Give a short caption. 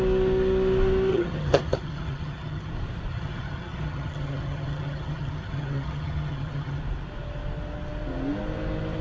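A car engine heard from inside the cabin at high speed, with road and wind noise.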